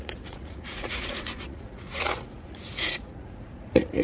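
Dry cat kibble shaken and poured from a plastic container onto pavement, in several short rattling bursts about a second apart. A sharp knock comes near the end.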